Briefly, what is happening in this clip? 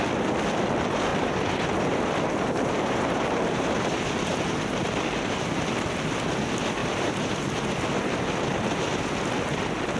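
Steady rush of wind on the microphone of a bicycle riding through snow, mixed with the hiss of the tyres rolling through wet slush on the road.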